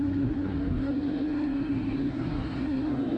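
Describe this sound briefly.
Massey Ferguson 8730S tractor's six-cylinder diesel engine running steadily under load while pulling a six-furrow plough, its drone creeping slightly higher in pitch.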